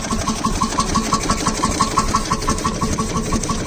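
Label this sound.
stationary engine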